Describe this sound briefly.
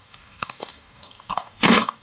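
Close-up biting and crunching of hard, frozen ice-cream-coated pieces: scattered sharp cracks between chewing.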